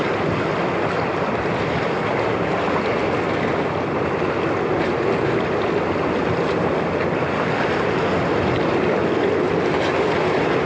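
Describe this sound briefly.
Steady wind noise on the microphone over choppy open water, with the rush of small waves.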